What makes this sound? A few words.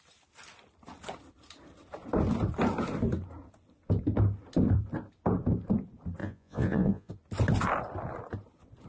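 cordless drill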